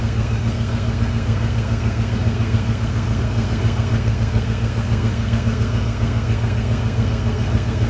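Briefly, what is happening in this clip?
1985 Ford Mustang GT's 5.0 V8, on its stock exhaust, idling with a steady slow rumble as it warms up from a cold start after two months of standing.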